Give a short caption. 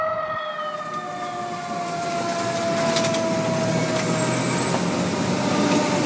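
Emergency vehicle sirens.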